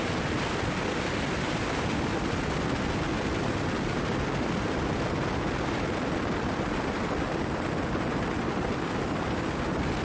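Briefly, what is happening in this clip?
Steady, loud wind rush over a motorcycle-mounted microphone at cruising speed, with the Tufan Istiqlal 250's running noise blended underneath and no change in pace.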